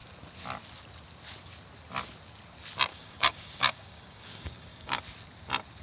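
Flamingos giving short, nasal grunting calls, about nine brief calls spaced irregularly, with the three loudest coming close together around the middle.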